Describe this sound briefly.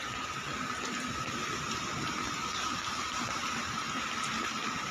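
Floodwater rushing steadily: an even wash of water noise with a thin, steady whine held underneath it.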